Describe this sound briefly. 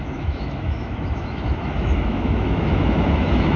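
A passenger train passing on an electrified line, its wheels running on the rails.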